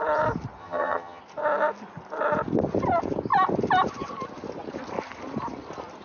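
Turkeys calling: several short, even-pitched calls, then a quick warbling gobble about three seconds in.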